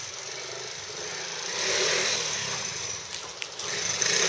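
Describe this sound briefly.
A Honda Magna 50's small single-cylinder four-stroke engine, bored up with a Daytona cylinder, running as the bike is ridden around.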